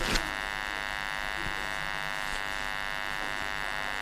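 A faint, steady electrical buzz with many overtones, with a brief rustle right at the start and a single faint click about one and a half seconds in.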